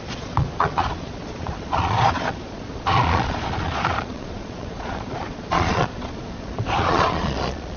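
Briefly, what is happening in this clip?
A paintbrush spreading wet black acrylic paint across a canvas.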